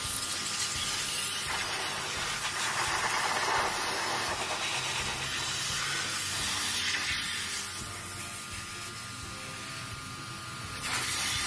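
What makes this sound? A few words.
water spray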